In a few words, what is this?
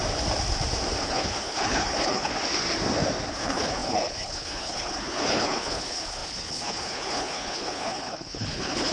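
snowboard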